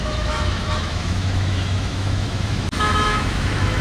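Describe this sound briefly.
Road traffic passing: vehicle engines running.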